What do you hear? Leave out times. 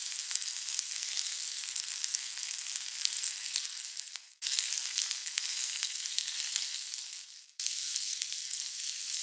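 Beef pieces sizzling as they shallow-fry in hot oil in a pan, a steady high hiss.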